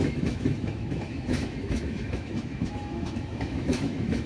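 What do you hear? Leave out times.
Passenger coaches of an express train rolling past close by at speed, the wheels clattering steadily over rail joints and the points as the train crosses from the main line to the loop line.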